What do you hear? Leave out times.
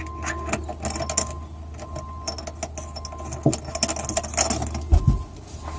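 Washers and nuts clicking and clinking as they are fitted by hand onto bolts through the underside of a boat deck, with a steady low hum underneath.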